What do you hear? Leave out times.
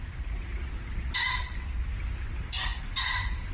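Muntjac deer barking.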